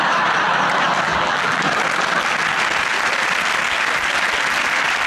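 Studio audience applauding, a dense steady clapping that holds at one level, in response to the host's joke.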